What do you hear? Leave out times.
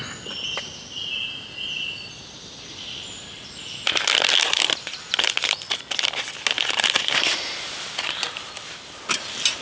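Woodland birds singing, with metal camping pots and a lid being handled.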